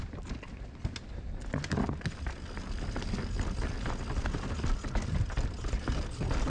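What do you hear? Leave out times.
Mountain bike ridden fast down a dry, rocky, rooty dirt trail: tyres rolling and crunching over dust and stones, with the bike rattling and knocking sharply over rocks and roots.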